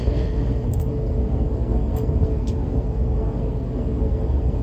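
Steady low hum with a thin constant tone from the 400 W three-phase alternator running as a motor on a controller, with four light clicks scattered through it.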